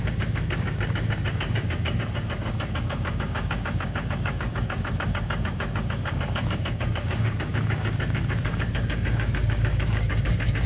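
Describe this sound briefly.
LBZ Duramax 6.6-litre V8 turbodiesel idling rough soon after a −18°F cold start, with a steady diesel clatter. The owner puts the rough running down to worn injectors.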